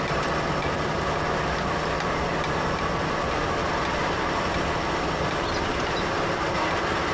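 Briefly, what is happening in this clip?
Volvo FH lorry's diesel engine running steadily at low speed, heard inside the cab, with road noise and faint clicks and rattles now and then.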